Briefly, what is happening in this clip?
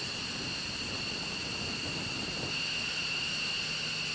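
F-15E Strike Eagle's twin jet engines running on the ground.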